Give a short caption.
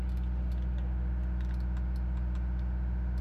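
Steady low machinery drone, a strong hum with many even overtones that holds unchanged throughout, with a few faint clicks.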